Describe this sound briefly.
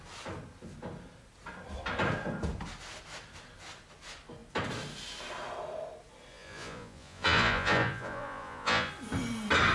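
Steel barbell loaded to 340 kg clanking and knocking against the power rack's uprights and stops during a heavy rack pull, in several bursts of rattling knocks with quieter spells between.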